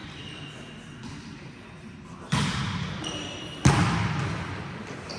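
A volleyball struck three times in a rally, with sharp hits about one and a half seconds apart, the second the loudest, each followed by an echo in a large hall.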